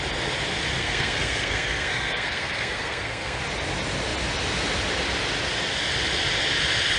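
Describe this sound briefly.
Sea surf breaking and washing over a shingle beach, a steady hiss, with wind rumbling on the microphone.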